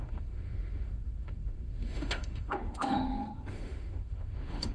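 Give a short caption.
Wrench and pliers clinking and clanking against the steel hub of a furnace blower wheel that is stuck on its motor shaft. The knocks are irregular and sharp, some with a brief metallic ring.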